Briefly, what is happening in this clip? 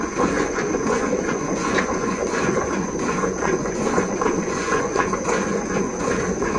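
Milk squirting in steady streams into a pail as a cow is milked by hand.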